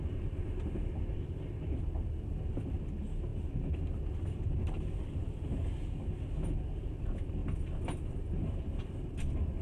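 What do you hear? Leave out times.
Passenger train running along the track, heard from inside the carriage.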